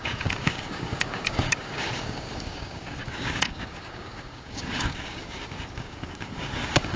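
Clothing rubbing and knocking against a body-worn camera while walking on wet sand: a steady rustle with scattered sharp clicks, the loudest about halfway through and near the end.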